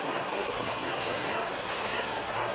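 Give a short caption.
Airplane engines running with a steady broad rush of noise.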